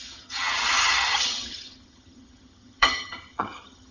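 Hot oil sizzling under egg-dipped bread slices in a frying pan, swelling up about half a second in and fading again. About three seconds in come two sharp clinks with a brief ring.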